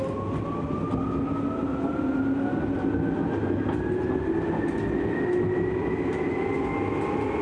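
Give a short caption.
Tokyu 8500 series electric train heard from inside the car: a steady rumble.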